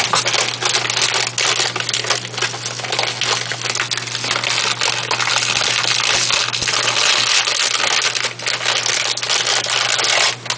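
Paper wrapper of a Drumstick ice cream cone being crinkled and torn off by hand: a dense, busy crackling that thins out about ten and a half seconds in to a few scattered crackles.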